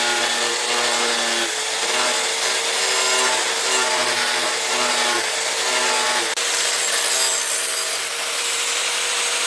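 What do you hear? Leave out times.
Electric angle grinder running with an abrasive disc pressed against a spring-steel knife blade: a steady motor whine under the hiss of the disc grinding the steel, shifting slightly a few times.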